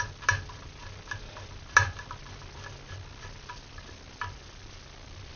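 A few light, irregular clicks and ticks as a screwdriver turns the carburetor mounting bolts on a Homelite string trimmer. The loudest click comes a little over one and a half seconds in.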